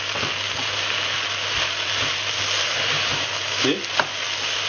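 Stir-fried vegetables sizzling steadily in a hot saucepan as they are stirred with a wooden spatula, with a few short clicks of the spatula against the pan around four seconds in, over a low steady hum.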